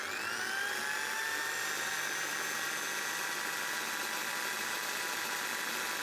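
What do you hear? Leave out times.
Electric drill with a keyed chuck switching on and running with a steady motor whine.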